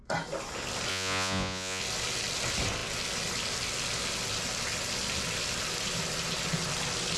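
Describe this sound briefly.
A few knocks and clicks of tools being handled.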